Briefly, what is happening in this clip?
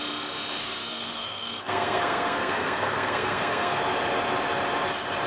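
Homemade beading tool, a high-speed-steel bar with ground slots, cutting beads into a spinning wooden box on a running lathe: a loud, steady scrape over the lathe's hum.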